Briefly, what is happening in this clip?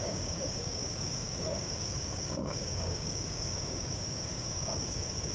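Steady high-pitched shrilling of insects in the forest, unbroken throughout.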